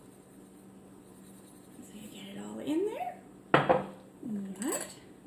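A single sharp click about three and a half seconds in, as the lid of a storage container of dry cereal mix is pulled open. Short wordless rising vocal sounds from a woman come just before and just after it.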